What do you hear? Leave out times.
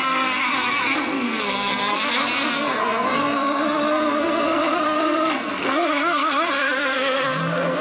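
Several radio-controlled racing boats running flat out together, their motors whining at high revs, the overlapping pitches rising and falling as the boats lap the course.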